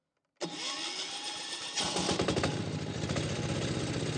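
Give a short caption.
Portable bandsaw mill's petrol engine.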